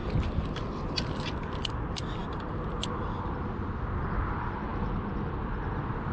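Steady low outdoor rumble, with a handful of sharp ticks between about one and three seconds in.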